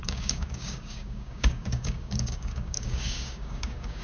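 Typing on a computer keyboard: a run of irregular key clicks, one louder about one and a half seconds in.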